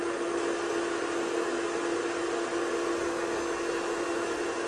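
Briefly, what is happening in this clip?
Hand-held hair dryer running steadily on its cold setting, its nozzle held tight in the valve hole of an exercise ball to blow it up: an even rush of air with a constant hum.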